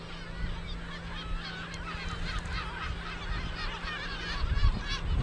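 A seabird colony calling: many short, wavering calls overlapping continuously. Under them, wind rumbles on the microphone, gusting about four and a half seconds in, over a steady low hum.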